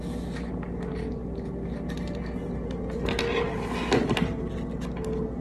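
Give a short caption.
A cardboard phone-case box being handled, with a few soft rustles and light taps.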